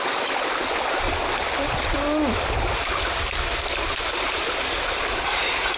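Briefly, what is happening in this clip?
Steady rush of stream water, with scattered crisp clicks and crunches as raw jicama is bitten and chewed.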